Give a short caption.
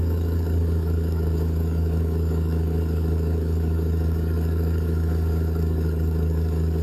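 Cat 627 scraper's diesel engine running loud, heard from the operator's cab.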